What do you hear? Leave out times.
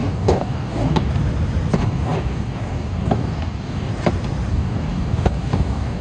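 Large wide-bladed cleaver chopping potato and onion on a plastic cutting board.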